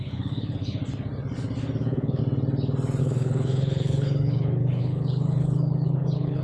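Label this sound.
vehicle engine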